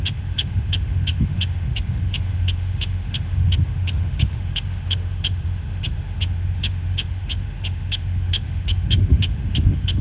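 Prairie dog giving its chirping alarm call over and over at an even pace of about three calls a second, an alarm raised at a dog close by. A steady low rumble runs underneath, with a couple of low thumps about nine to ten seconds in.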